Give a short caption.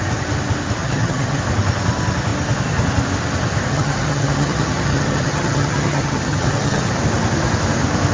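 Vehicle engine running slowly or idling, heard from inside the cab, with road traffic passing.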